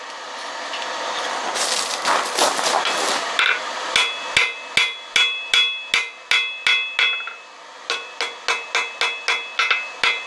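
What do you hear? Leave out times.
Hand hammer striking red-hot steel on an anvil in quick runs of blows, the anvil ringing with each strike: a tomahawk head being forged from a horseshoe rasp.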